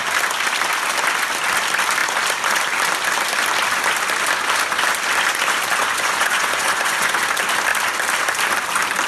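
Crowd applause: many hands clapping densely and steadily.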